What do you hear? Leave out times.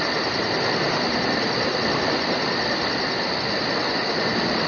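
Steady chorus of insects, several shrill trills overlapping without a break, one of them a very fast, high pulsing.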